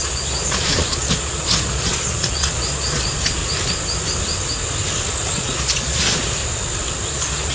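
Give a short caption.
Insects calling.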